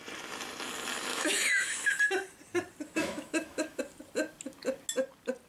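A wet slurp as juice is sucked from a cut pomelo half, then laughter: a run of short 'ha' bursts about three a second.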